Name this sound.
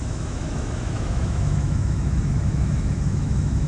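cruise ship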